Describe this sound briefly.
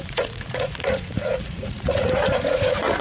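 Chickens clucking and calling, with a wooden spatula tapping and scraping in a frying pan.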